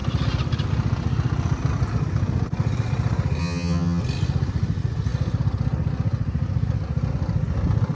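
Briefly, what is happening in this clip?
Open dune buggy's engine running loud, with a rough rumble and rattle of the frame.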